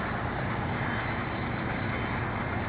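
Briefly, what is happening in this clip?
Helicopter running close by: a continuous rush of engine and rotor noise with a thin, high turbine whine above it, slowly growing louder.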